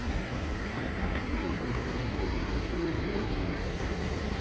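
Freight train rolling across a steel trestle bridge, a steady, unbroken rumble of wheels and cars heard from across the canyon.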